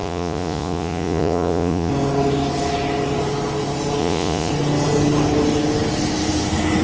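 X-49A compound helicopter (a winged SH-60F Seahawk with a ducted pusher propeller in place of the tail rotor) flying a high-speed pass, its rotor, engines and ducted propeller making a steady droning hum with several tones. It grows gradually louder as it comes closer.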